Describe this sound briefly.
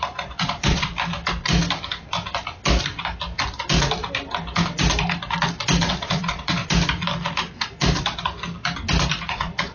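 Typing on a computer keyboard: fast runs of home-row keystrokes at a steady pace.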